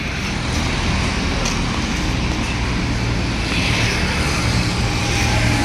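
Steady road traffic noise, with the low hum of engines running.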